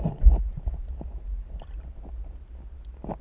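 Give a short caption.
Muffled underwater sound picked up by a GoPro in its waterproof housing: a low rumble of moving water with scattered clicks and knocks.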